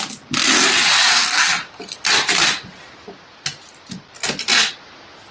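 Packing tape being ripped off a cardboard box: a long tearing rip about half a second in, then shorter rips near the middle and near the end.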